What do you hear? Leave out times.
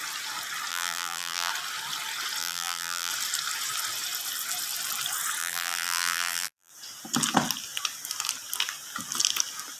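Pieces of small tongkol fish frying in hot oil in a wok.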